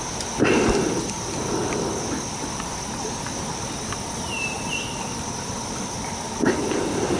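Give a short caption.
Steady high-pitched chorus of rainforest insects.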